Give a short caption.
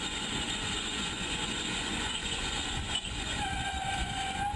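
BR Standard Class 4MT steam locomotive 76084 moving past with its train: a loud, steady rush of steam and running noise.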